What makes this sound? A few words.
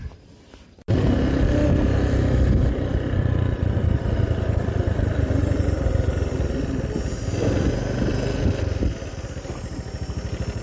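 motorcycle engine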